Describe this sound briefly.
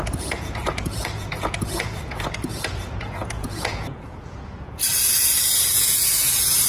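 Pressure-washer jet spraying into a bucket of soapy water, building up suds.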